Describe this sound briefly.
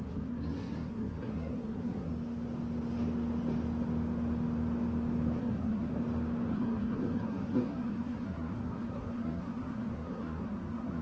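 Freight train's boxcars rolling slowly past on the track: irregular clicks of wheels over rail joints over a steady drone, the sound fading gradually as the train draws away.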